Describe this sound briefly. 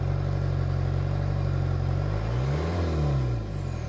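Mitsubishi Fuso 4D34 four-cylinder turbo diesel engine running.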